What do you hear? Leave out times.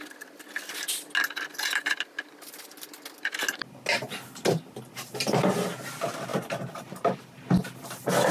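Scattered light clicks, taps and clinks of flat-pack furniture parts being handled and fitted, such as plastic hinge brackets and hardware on a particleboard panel.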